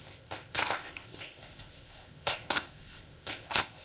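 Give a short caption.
A deck of tarot cards shuffled by hand.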